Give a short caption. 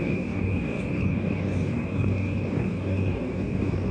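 Running noise heard inside a Tokyu 3020 series commuter train car: a steady rumble of the wheels on the rails with a low hum.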